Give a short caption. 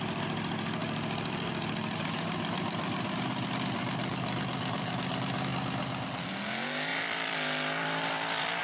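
Mud truck engine running steadily.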